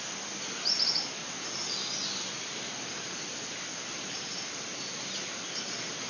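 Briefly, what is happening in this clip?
Tropical rainforest ambience.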